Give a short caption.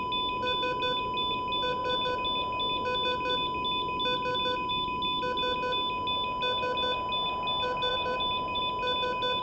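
Hospital patient monitor alarm.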